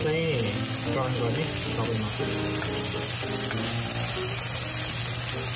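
Pork cubes sizzling in hot oil in a stainless-steel frying pan, a steady hiss. Metal tongs stirring and turning the pieces give a few sharp clicks against the pan around the middle.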